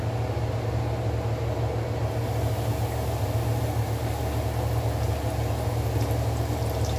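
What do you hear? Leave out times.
Coconut-and-flour-coated pork chops deep-frying in a pan of hot oil: steady sizzling and bubbling with scattered small pops.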